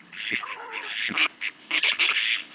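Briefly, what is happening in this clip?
Waterfowl calling.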